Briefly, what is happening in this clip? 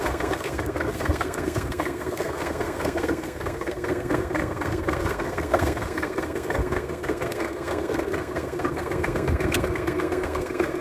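Boat engine running steadily: an even drone with a held mid-pitched tone over a low rumble.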